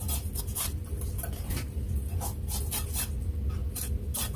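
Kitchen knife cutting a fillet away from a fish's bones on a wooden board, with irregular short scrapes and clicks of the blade, over a low steady hum.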